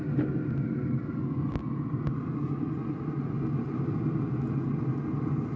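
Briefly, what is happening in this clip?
A few soft clicks.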